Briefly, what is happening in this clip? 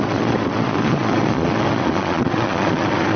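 Steady engine drone of a moving vehicle mixed with wind and road rush, holding an even level.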